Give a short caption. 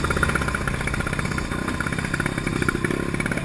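The Villiers 9E single-cylinder two-stroke engine of a Pengor Penguin amphibious ATV running.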